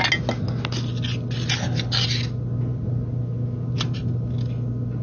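Foam pieces handled and rubbed against each other and against a wooden table: a run of short scratchy rubbing sounds in the first two and a half seconds, then a single light click about four seconds in, over a steady low hum.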